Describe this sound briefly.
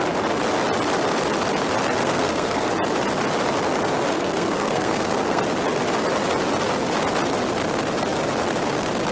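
Steady rush of wind noise on the microphone mixed with engine and road noise from a motorcycle cruising at highway speed, sped up fourfold.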